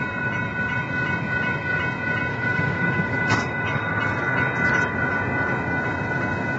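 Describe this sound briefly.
Railroad crossing warning bell ringing continuously, a rapid, even run of metallic dings, signalling that the crossing is activated for an approaching train.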